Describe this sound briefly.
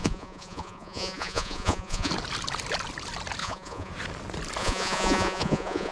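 Water splashing and sloshing as a hooked silver salmon thrashes in the shallows, with scattered short clicks and knocks.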